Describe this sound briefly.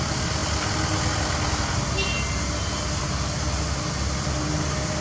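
Diesel engines of a CAT 305.5E2 mini excavator and a dump truck running steadily.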